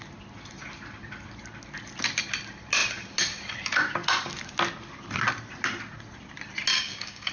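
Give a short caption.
Hard plastic candy packaging clicking and crackling as hands pry it apart.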